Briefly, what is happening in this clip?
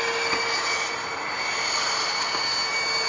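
Electric ducted fan of an RC hydroplane, an 80mm E-flite fan with a 2050kv brushless motor on a 4S lipo, whining as it drives the boat.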